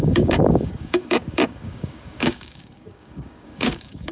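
Black plastic rim of a glass aquarium being pried and broken off with tongue-and-groove pliers. A crunching scrape comes first, then a run of sharp cracks and snaps, about seven of them.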